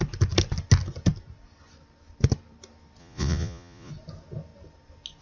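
Typing on a computer keyboard: a quick run of keystrokes in the first second and a half, then a few scattered keystrokes.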